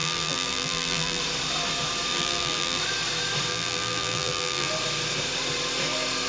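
Wood lathe motor running steadily, spinning a pen blank on its mandrel while sandpaper is held against the turning blank.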